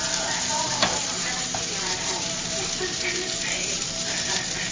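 A pat of butter sizzling as it melts on a hot griddle, a steady high hiss with fine crackling pops.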